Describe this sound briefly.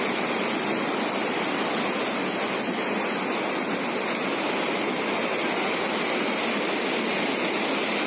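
Floodwater rushing steadily as an overflowing lake spills over its weir and across a causeway road.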